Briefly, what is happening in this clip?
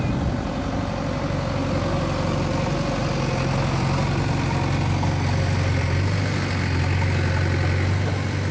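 Diesel engine of a JCB 3DX backhoe loader running close by.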